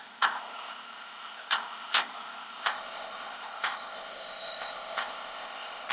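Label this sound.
tow truck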